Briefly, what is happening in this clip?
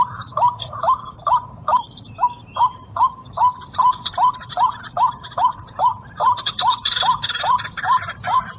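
Recorded lure call of the white-breasted waterhen (burung ruak, wak-wak) played through a phone's speaker.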